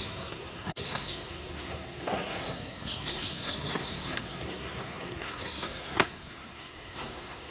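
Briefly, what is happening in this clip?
Cooking utensils knocking and scraping in a pan.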